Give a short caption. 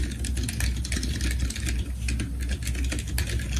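Fast, continuous typing on a custom mechanical keyboard with lubed Gazzew Boba U4 silent tactile switches (62 g springs) in an acrylic Prime Elise case. It is a dense run of muted key clacks, with no spring ping from the donut-dipped springs. Most of the sound comes from the keycaps and case rather than the switches themselves. A steady low hum runs underneath.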